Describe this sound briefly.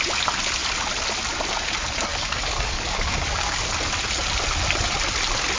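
Water from a garden fountain falling from its upper basin and splashing into the pool below.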